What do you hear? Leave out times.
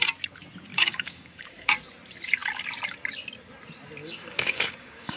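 Cut pieces of magur (walking catfish) being washed by hand in water in a metal bowl: splashing and dripping with many short sharp clicks as the pieces are handled.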